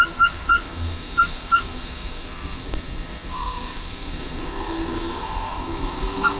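Night bush sounds: a fast series of short high pips, about four a second, that stops about one and a half seconds in. Near the end comes a drawn-out wavering animal call that swoops up and down several times.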